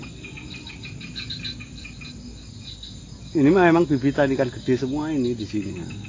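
Insects chirping steadily in short rapid pulses. A man's voice talking comes in about halfway through.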